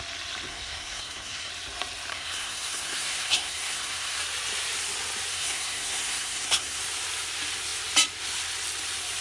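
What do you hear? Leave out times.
Chunks of raw meat frying in hot fat in a cauldron over a wood fire: a loud, steady sizzle that starts suddenly as the meat goes in. A few sharp knocks stand out as the meat is stirred with a wooden spoon.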